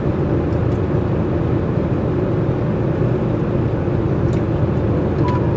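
Steady low rumble and hum of an idling vehicle with its air conditioning running, heard inside the cab, with a few faint clicks.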